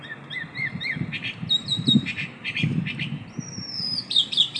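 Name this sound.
mockingbird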